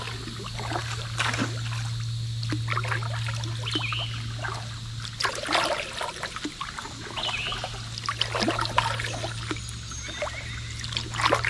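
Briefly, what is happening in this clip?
Water splashing and trickling around a kayak moving along a river, in irregular strokes, over a steady low hum that drops out briefly a few times.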